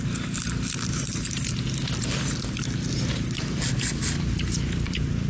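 Grilled mantis shrimp shells being cracked, peeled and chewed: a run of sharp, irregular crunches and clicks over a steady low hum.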